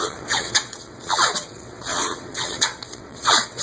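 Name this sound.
adhesive tape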